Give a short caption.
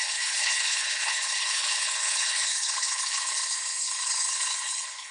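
Band saw cutting through a thick wooden board.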